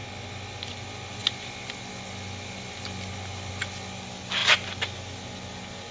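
Brake caliper piston wind-back tool being turned against a rear disc brake caliper piston, screwing it back in to make room for new pads: a few faint clicks and one short metal scrape a little before four and a half seconds in, over a steady low hum.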